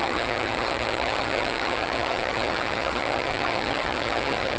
七腳川溪, Ji'an Township - Stream
Stream, Hot weather
Binaural recordings
Hualien County, Taiwan, 28 August 2014